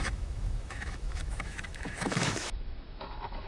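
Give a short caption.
Handling noise from the angler's clothing and gear close to the microphone.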